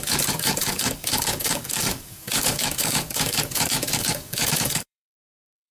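Typewriter keys struck in rapid succession, a quick run of sharp clicks with a short pause about halfway through, stopping abruptly a little after four and a half seconds in.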